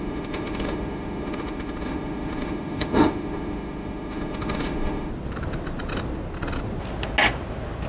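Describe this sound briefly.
Kitchen knife paring the rind off a Korean melon held in the hand: faint, irregular slicing and scraping strokes, broken by a few sharp knocks.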